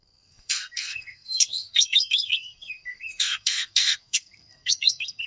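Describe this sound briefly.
Caged oriental magpie-robin (koci) singing: a long run of varied whistles, chirps and quick trills in short bursts.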